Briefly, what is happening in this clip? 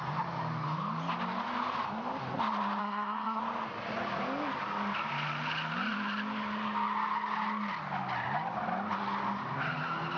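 Nissan Skyline R32 drift cars sliding through corners: engines revving up and down again and again over long tyre squeals.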